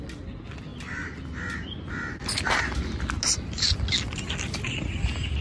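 Crows cawing: a run of short calls repeated from about half a second in, over a low steady rumble.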